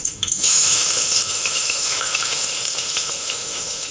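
Sliced onions going into hot oil in an open aluminium pressure cooker: a sudden loud sizzle starts about half a second in and slowly fades as they fry, with scattered small crackles.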